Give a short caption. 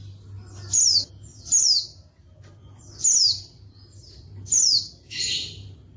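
Female white-eye (pleci) calling.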